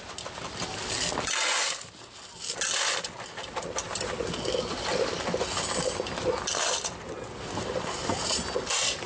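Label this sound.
goat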